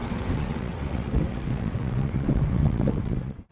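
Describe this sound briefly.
Road traffic: engines of a truck, buses and motorcycles with a steady low engine drone.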